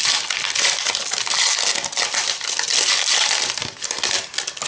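Foil wrapper of a Pokémon TCG booster pack being torn open and crinkled by hand, a dense crinkling that fades out near the end.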